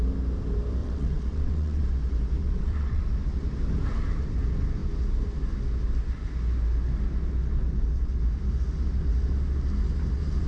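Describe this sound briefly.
Car driving through rain-soaked city streets, heard from inside the cabin: a steady low drone of engine and road, with tyre hiss off the wet road that swells now and then.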